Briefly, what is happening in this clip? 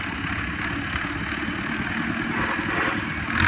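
Tractor diesel engine running steadily.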